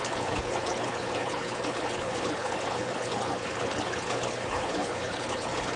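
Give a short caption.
Aquarium filter running: a steady trickle and splash of water with streams of bubbles, under a faint constant hum.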